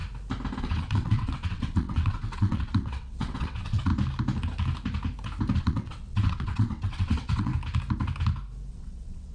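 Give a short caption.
Typing on a computer keyboard.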